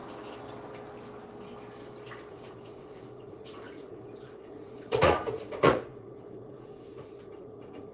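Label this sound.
water tap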